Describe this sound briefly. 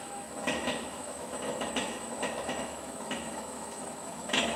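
Vertical borer machining the inside of a large bronze bell.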